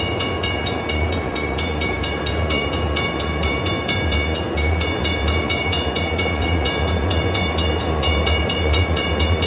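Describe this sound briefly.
Diesel freight train approaching.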